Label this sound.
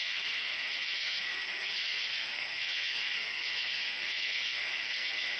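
insects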